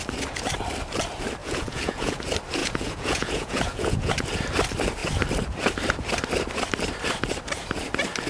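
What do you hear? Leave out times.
Bow drill in use: a wooden spindle spun back and forth by a bow, grinding into a birch chaga fungus hearth in steady rhythmic strokes as the friction builds heat toward an ember.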